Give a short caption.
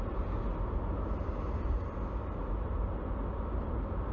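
Steady low rumble of a moving car heard from inside the cabin: engine and road noise of a BMW G20 318d diesel.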